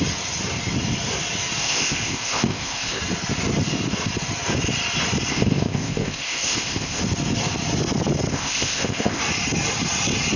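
Steam locomotive working under power, a continuous run of exhaust beats over a steady hiss of steam.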